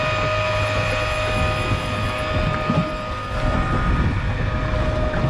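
Steady mechanical whine over a low rumble from a sport-fishing boat's machinery, with wind gusting on the microphone that grows stronger about one and a half seconds in.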